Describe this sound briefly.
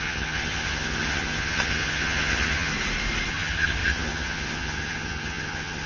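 Go-kart engine heard from on board the kart.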